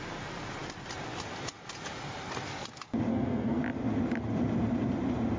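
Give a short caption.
Car engines running as vehicles drive over snow, in several short shots that cut off abruptly.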